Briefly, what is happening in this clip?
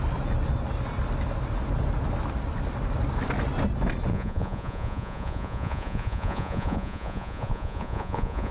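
Car driving on a wet dirt road, heard from inside the cabin.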